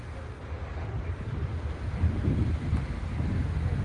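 Wind buffeting the camera's microphone: a low, rough rumble that grows stronger about two seconds in.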